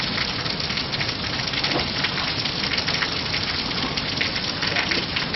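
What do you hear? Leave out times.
Steady, even hiss of room tone and recording noise, with no speech.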